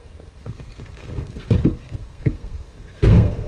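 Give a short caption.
Footsteps on snow and a few knocks as someone gets into a Subaru Legacy.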